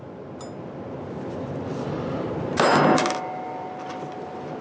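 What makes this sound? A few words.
hammer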